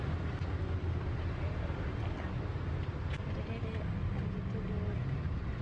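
Steady low rumble of a car on the move, heard from inside the cabin, with faint voices.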